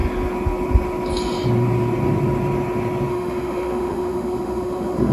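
A sleepy man's low, drawn-out mumble as his sheep count trails off past 906 into an indecipherable drone. It sits over a steady room hum carrying a faint steady high tone, with a few soft low thumps in the first second.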